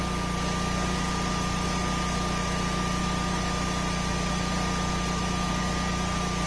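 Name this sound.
generator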